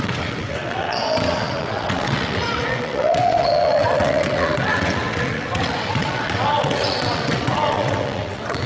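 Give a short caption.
Basketballs bouncing on a hardwood gym floor, short knocks scattered through, under steady talk from people in a large gymnasium.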